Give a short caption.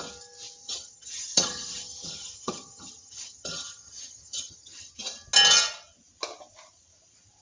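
A metal spatula stirs and scrapes a spiced masala frying in a metal kadai. The masala sizzles, and the spatula clinks against the pan with a ringing sound, again and again.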